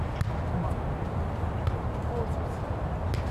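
A volleyball being struck by players' hands and arms three times, about a second and a half apart, each a sharp smack, the first the loudest.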